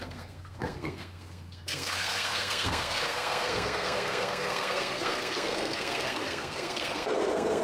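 Pigs grunting and shuffling about, with a dense, steady rustling noise starting abruptly about one and a half seconds in.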